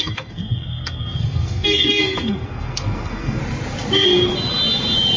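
Vehicle horn honking three times: a short toot at the start, another about two seconds in, and a longer one near the end, over a low background rumble.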